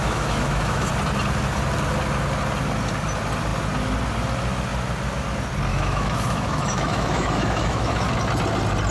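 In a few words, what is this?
bulldozer engine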